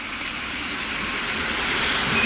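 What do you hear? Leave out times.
Three-unit set of FS ALn 668 diesel railcars approaching and passing close by.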